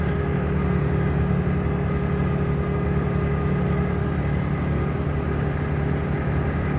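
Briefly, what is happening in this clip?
Vermeer brush chipper's engine running steadily at a constant speed.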